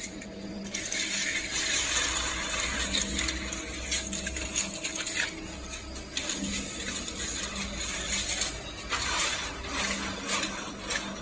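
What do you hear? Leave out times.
Metal tubes and fins of an intercooler core clinking and rattling as they are handled and set in a core builder machine, in several bouts of small metallic clicks, over a steady machine hum.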